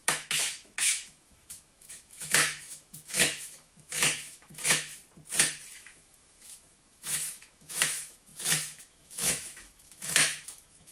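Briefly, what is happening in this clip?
Kitchen knife dicing an onion on a plastic cutting board.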